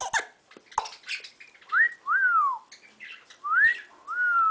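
Brief scratchy budgie chatter, then two wolf whistles, each a quick rising note followed by a longer falling one.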